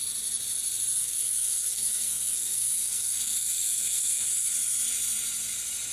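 Tomytec Moving Bus System N-scale model bus driving off, its tiny battery motor and gear train whirring in a high buzz. The whirr grows as the bus comes close, peaks about four seconds in, then eases off a little.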